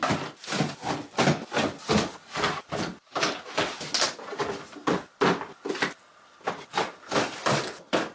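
Quick series of knocks and thumps as cardboard boxes and packages are picked up, set down and stacked, with a short lull about six seconds in.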